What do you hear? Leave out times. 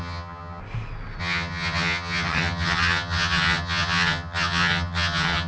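Soapy wet jeans being scrubbed by hand on a concrete floor.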